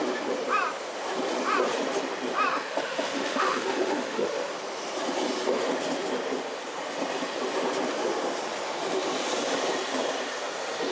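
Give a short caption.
JR Central 383-series 'Shinano' limited express electric train running past alongside the platform: a steady rolling rumble of wheels on rail.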